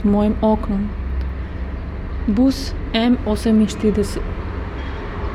writing reading window, Karl Liebknecht Straße, Berlin, Germany - may 19 2013, 10:41
10:41 / 19. maj 2013
Dva psa, iste pasme, moški in ženska s povodcem. Trije kolesarji, eden ima pripeto prikolico za otroka. Vozeči šotor. Dva dečka, iste svetlo modre majčke in kratke hlače ter bela klobuka. Eden stoji na obodu travnate formacije. Bus TXL s harmoniko. Sonce je premaknilo sence dreves v smeri okna. Gruče sprehajalcev, kolone kolesarjev. M5 in M5 sta se srečala neposredno pod mojim oknom. Bus M48. Gruča ljudi prečkala prehod za pešce. Trije kolesarji v športni opravi, vsi s čeladami. Vrsta kolesarjev na nasprotni strani ceste. Štirikolesnik in oranžna čelada, trije motorji. Siv avto. M4 zavija. Trije ljudje vstopajo v bel avto. Moder avto. Rdeč, oranžen, srebrn, srebrn, črn. Rumen motor.
Kolesarji se nabirajo pred semaforjem.
Srebrn vlak zgoraj z rumenimi črtami.
Senca televizijskega stolpa je bližje oknu. Sonce je delno za njegovo kuglo. Dobrodošla senca v sobi.
M črne barve.
Pešci hodijo v parih, dva in dva ali štirje.